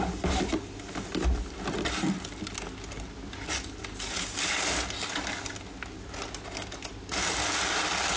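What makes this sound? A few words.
wrapping paper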